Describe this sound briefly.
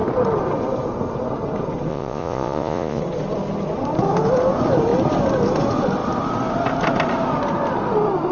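A 1/10-scale RC rock crawler on a Vanquish VS4-10 chassis crawling over gravel. Its electric motor and geared drivetrain whine, rising and falling in pitch with the throttle, over the crunch of tyres on loose stones.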